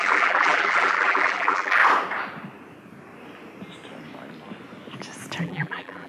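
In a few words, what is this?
applause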